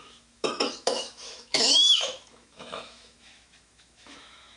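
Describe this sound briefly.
A man coughing hard.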